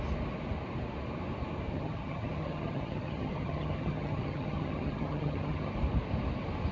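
Wind buffeting the microphone: a steady low rumble with irregular gusts and a few sharper knocks.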